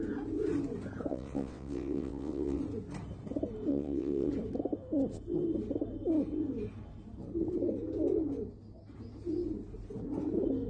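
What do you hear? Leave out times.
Domestic pigeons cooing over and over, in low rolling phrases one after another.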